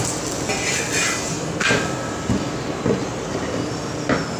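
Steel spoon scraping and tapping on a hot iron tawa while spreading fat over a paratha, with a few sharp clinks, the loudest about one and a half seconds in, over a faint sizzle.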